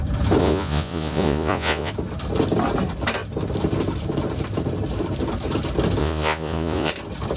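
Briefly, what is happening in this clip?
Sea Tiger anchor windlass motor running as it hauls anchor chain up out of the chain locker, the links rattling as they are pulled through.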